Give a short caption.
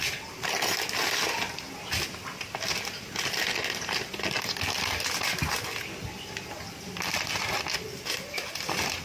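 Plastic instant-noodle packet and small seasoning sachets crinkling and rustling in the hands as they are torn open, in separate bursts with a few sharp clicks.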